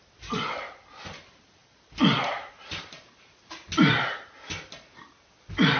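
A man's hard, strained exhales with a voiced grunt as he pulls himself up on a pull-up bar, about one every two seconds, each grunt dropping in pitch.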